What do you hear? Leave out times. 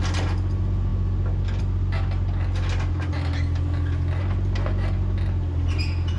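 Excavator's diesel engine running steadily, its pitch shifting slightly a few times, with scattered metal clanks and squeaks from the chained load.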